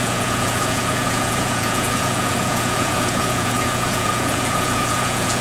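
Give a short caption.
Steady electric hum of an aquarium air pump running a sponge filter.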